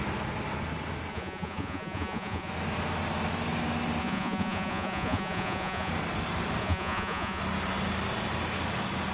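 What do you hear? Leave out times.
Engines of a procession of vintage farm tractors (John Deere, Oliver and Farmall) running at a slow steady pace as they drive past one after another.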